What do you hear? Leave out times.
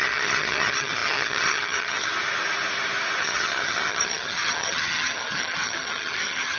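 DeWalt DCV501HB 20V cordless handheld vacuum running steadily, drawing air through its hose and extension wand: an even rushing hiss over a constant motor tone, with a few faint ticks now and then.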